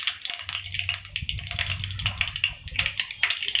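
Cumin and mustard seeds sizzling and crackling in hot oil, a dense run of small pops as they splutter during tempering (tadka).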